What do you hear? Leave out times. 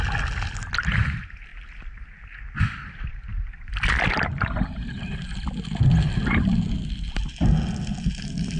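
Water heard underwater during a breath-hold dive: a steady low rumble and gurgling of water moving past, broken by scattered sharp clicks and knocks.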